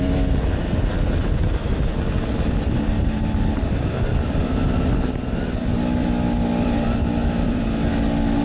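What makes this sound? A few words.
dirt bike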